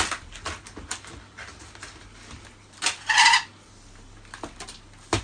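Cardboard box handled with light rustles and taps, then a short rasping screech of packing tape pulled off a handheld tape gun about three seconds in, and one sharp snap near the end as the tape is cut.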